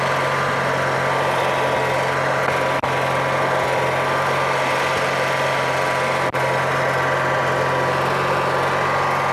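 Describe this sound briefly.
Lawn tractor engine running steadily at an even, unchanging pitch.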